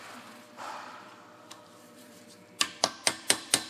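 Rapid light hammer taps, about four a second, starting about three seconds in: tapping on a rust-seized snap ring in a wheel bearing knuckle to break it free.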